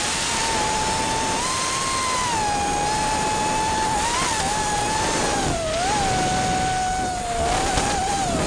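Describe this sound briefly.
5-inch 6S FPV quadcopter's T-Motor Blackbird V2 2800 kV brushless motors and propellers whining in flight.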